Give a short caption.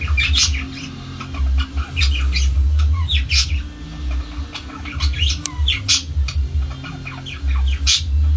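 Small birds chirping and squawking, many short high calls scattered throughout.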